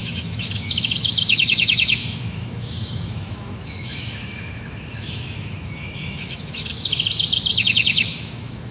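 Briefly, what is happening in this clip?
Chickens clucking.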